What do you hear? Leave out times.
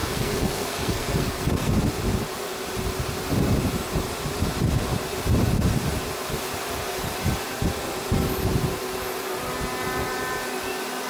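Wind buffeting a phone microphone in uneven gusts, with a faint steady hum underneath.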